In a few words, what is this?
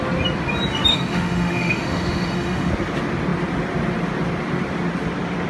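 train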